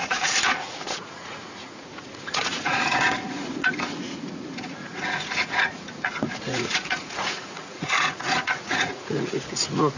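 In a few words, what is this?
hammer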